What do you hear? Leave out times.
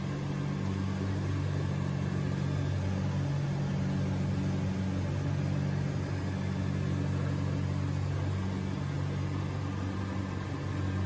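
Propeller aircraft's piston engine drone heard inside the cockpit.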